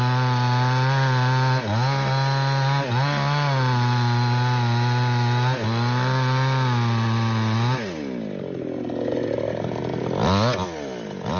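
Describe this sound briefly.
Two-stroke New West 628 chainsaw with a 24-inch bar cutting into a thick sengon trunk at full throttle.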